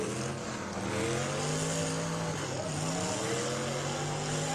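Demolition derby car engines running and revving, several overlapping engine notes rising and falling in pitch again and again.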